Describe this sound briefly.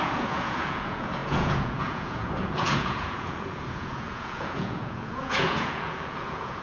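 Hockey game in play: a steady rink din broken by scattered sharp knocks and bangs from sticks, puck and boards, about nine of them at uneven intervals.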